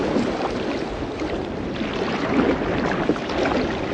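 Small sea waves lapping and sloshing against weed-covered rocks at the water's edge, an irregular splashy wash.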